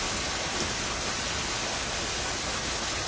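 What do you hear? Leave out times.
Steady rain falling: an even, unbroken hiss with no pauses or changes in strength.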